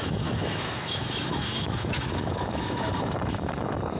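Loud, steady outdoor background noise: a low rumble with indistinct voices in it.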